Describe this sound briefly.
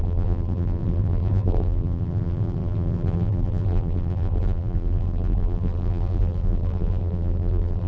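Car engine and tyre noise heard from inside the cabin while driving, a steady low drone.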